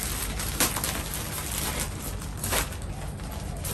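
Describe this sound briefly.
Plastic packaging bags crinkling and rustling in irregular bursts as clothes wrapped in plastic are handled and unpacked.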